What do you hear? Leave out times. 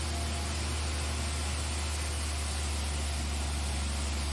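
Large band sawmill running with a steady, loud, low drone while a big slab of suar wood is fed through its blade.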